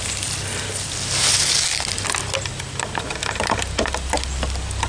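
Dry brush rustling, then a run of short, sharp clicks and snaps as a hand grabs and handles a thin twig on a bush.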